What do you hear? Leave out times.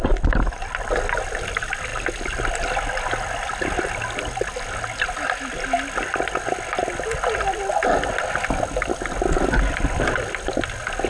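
Muffled underwater sound from a submerged action camera: water moving over the housing, with many small clicks and crackles scattered throughout.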